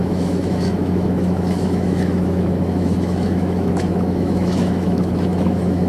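Steady low engine hum with no change in pitch, over wind noise on the microphone.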